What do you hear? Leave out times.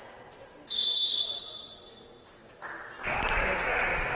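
Sports hall ambience during a break in play.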